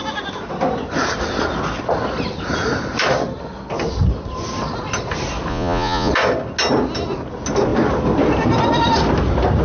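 Goats in a raised shed bleating repeatedly, several short calls that overlap and grow busier in the second half, with a few sharp knocks among them.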